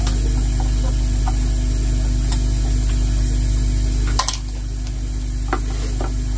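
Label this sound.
electrical hum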